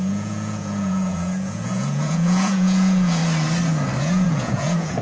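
Toyota Land Cruiser engine revving hard under load, its pitch rising and falling several times, as the 4x4 strains against a rock step without getting up it; tyres scrabbling on the rock can be heard alongside. The revs drop off at the end.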